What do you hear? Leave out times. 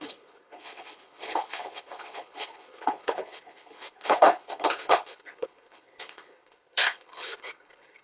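Glass jars and plastic containers clinking and knocking as they are handled on a kitchen counter, with dried herbs tipped from one glass jar into another.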